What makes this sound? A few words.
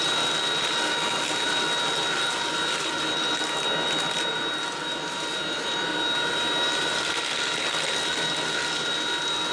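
vacuum cleaner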